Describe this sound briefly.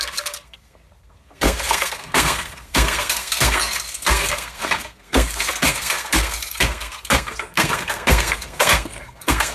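A heavy wooden block pounds the wreckage of a Samsung TV over and over: its plastic casing, screen panel and metal parts crunch, crack and shatter with each blow.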